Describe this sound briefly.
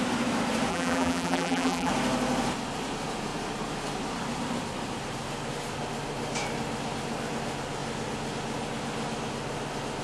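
Air-cooled flat-four engine of a 1960 Volkswagen Double Cab idling steadily.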